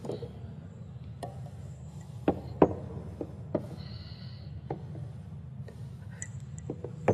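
Scattered clinks and knocks of cups, saucers and a milk pitcher being handled and set down on a barista's counter, the sharpest about two and a half seconds in, over a steady low hum. Two short high-pitched tones sound, one about three and a half seconds in and one near the end.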